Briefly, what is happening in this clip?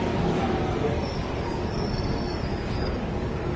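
Inside a 2011 NABI 40-SFW transit bus under way: its Cummins ISL9 diesel engine and radiator fan running steadily, with the ZF Ecolife automatic transmission nearly silent.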